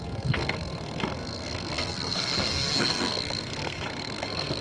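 Spinning fishing reel working against a hooked fish that pulls hard: a run of irregular ratcheting clicks, with a sharper click about two-thirds of half a second in, over a steady high-pitched tone.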